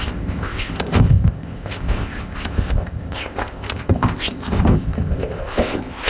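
Irregular knocks, taps and rustles of a flathead being held down and handled on a measuring mat on a boat deck, with wind rumbling on the microphone.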